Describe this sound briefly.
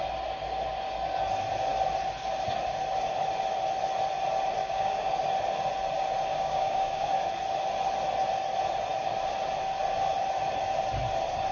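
Hair dryer running steadily, a constant whine over the rush of air, blowing hot air onto a phone frame to make freshly applied double-sided tape stickier.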